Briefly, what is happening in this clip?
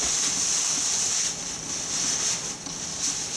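Indian ringneck parakeet's beak clicking and tapping on a small plastic ball.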